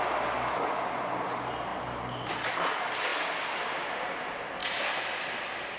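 Table tennis rally: a few sharp knocks of the ball on paddles and table, over a steady wash of noise echoing in a large sports hall.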